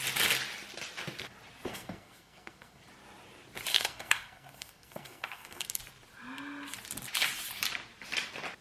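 Cardboard and paper packaging of a new laptop being handled: scraping, rustling and crinkling in several separate bursts as the box is opened and the laptop lifted out.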